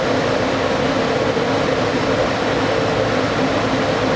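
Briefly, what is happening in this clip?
Standing ÖBB Taurus electric locomotive, its cooling blowers and electrical equipment running with a steady hum and an even drone.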